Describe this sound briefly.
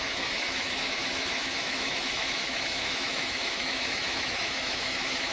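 Band sawmill blade running and cutting lengthwise through a large teak log. It makes a steady, unchanging whine over constant sawing noise.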